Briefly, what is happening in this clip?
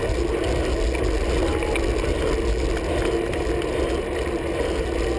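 Road bike being ridden, heard from a camera on its handlebars: a steady rush of wind and tyre noise with a deep rumble.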